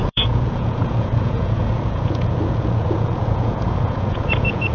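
Motorcycle engine running at town speed under wind and road noise, heard from the rider's helmet camera as a steady low rumble. The sound cuts out for a split second just after the start, and three short high beeps sound near the end.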